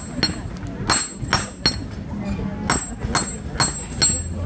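A blacksmith's hand hammer striking metal on a small anvil, about a dozen sharp blows with a bright metallic ring, coming in uneven runs of two or three with short pauses between.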